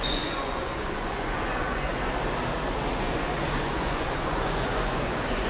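Loud, steady background noise of a busy event hall, an even rumble and hiss with no clear voices, with one short high beep just after the start.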